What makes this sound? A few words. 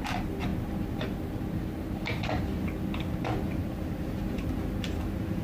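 parts handling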